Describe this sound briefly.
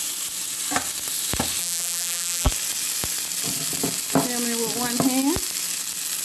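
Butter sizzling steadily in a stainless steel skillet as a tuna melt sandwich fries, with frequent short clicks and pops over the hiss.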